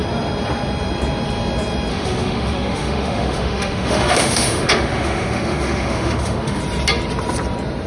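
Steady machine hum with several faint, high, steady tones. There is a brief louder rush of noise about halfway through and a sharp click near the end.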